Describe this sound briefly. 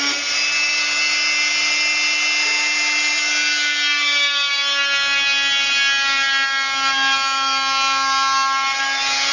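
Electric oscillating multi-tool with a circular saw blade running steadily as it cuts a thin fiberglass sheet: a steady buzz with many overtones, its pitch shifting slightly now and then.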